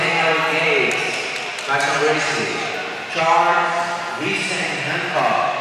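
Men's voices in a large hall, talking or calling out in several short phrases, quieter than the commentary and with no clear words.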